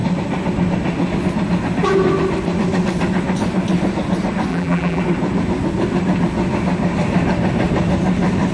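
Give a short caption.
Narrow-gauge steam locomotive working steadily as it pushes a snowplough through deep snow, growing gradually louder as it draws nearer.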